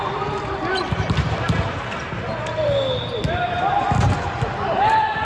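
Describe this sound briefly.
Indoor volleyball play: sneakers squeaking on the sport court, sharp smacks of the ball being hit at intervals, and players' voices calling across the hall.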